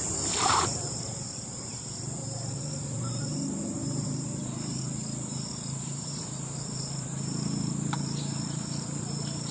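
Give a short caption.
Steady high-pitched insect trill throughout.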